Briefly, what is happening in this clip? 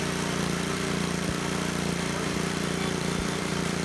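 Honda GC160 single-cylinder engine pull-started.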